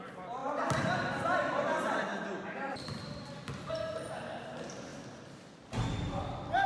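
Players' voices calling out in an echoing gym, with a basketball bouncing on the court floor. The sound changes abruptly twice where clips are cut together.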